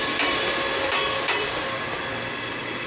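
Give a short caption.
JR 381 series electric train pulling away.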